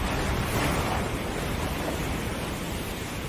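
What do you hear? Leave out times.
Stormy sea: wind and breaking waves in a dense, steady wash with a deep rumble underneath, swelling now and then.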